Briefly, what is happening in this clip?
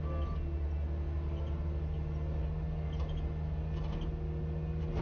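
Caterpillar 279D compact track loader's diesel engine running steadily, heard from inside the cab.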